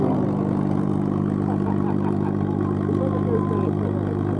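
P-51 Mustang's V-12 Merlin engine idling steadily on the ground, with its propeller turning.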